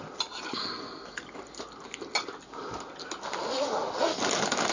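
Close-up eating sounds: a few scattered clicks of forks on china plates, then, from about two-thirds of the way in, a dense run of crunching as a nacho chip piled with cheesy taco gratin is bitten and chewed.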